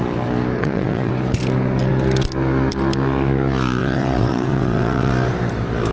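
A motor vehicle engine running steadily at close range, with a few sharp clicks and knocks over it. It cuts off suddenly near the end.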